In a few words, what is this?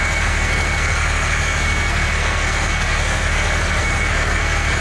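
engine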